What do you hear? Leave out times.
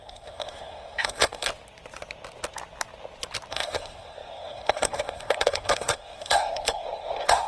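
Vintage portable radio-cassette recorder's switches, slide controls and piano-key transport buttons being pressed, giving irregular sharp mechanical clicks and clunks, some louder than others.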